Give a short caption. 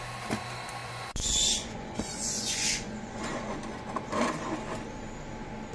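Hand tools and small metal parts clicking and tapping on a metalworking bench.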